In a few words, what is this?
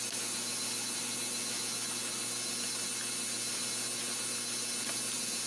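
room tone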